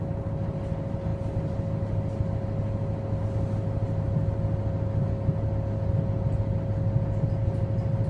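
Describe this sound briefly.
Cabin sound of a New Flyer DE60LFR articulated diesel-electric hybrid bus.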